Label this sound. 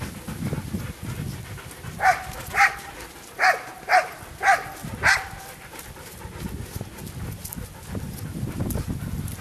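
dog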